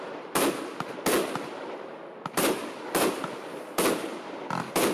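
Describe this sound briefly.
Lesli 'The Undertaker' compound firework battery firing.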